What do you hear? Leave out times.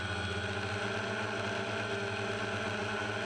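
Multirotor drone's electric motors and propellers whining steadily, heard from the camera on board, the several tones drifting slowly up and down in pitch together.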